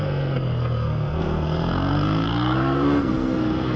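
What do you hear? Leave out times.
Supermoto motorcycle engine at full race pace, its pitch repeatedly rising as it accelerates and dropping back as it brakes into corners.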